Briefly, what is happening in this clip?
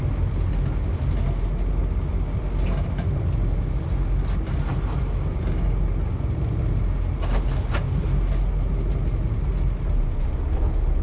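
Boat engine running steadily at low speed, a low droning hum under the wash of water at the stern.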